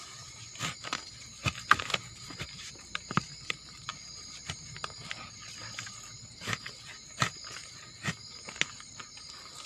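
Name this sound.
digging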